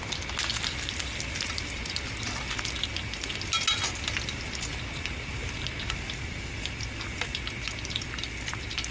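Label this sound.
frying oil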